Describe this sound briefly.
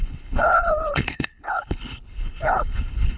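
Beagle barking three short times.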